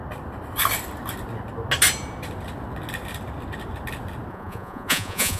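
Handling noises: a few short clicks and knocks, the loudest about one and a half seconds in and another near the end, over a steady low background hiss.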